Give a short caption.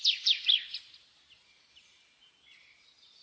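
A small songbird singing.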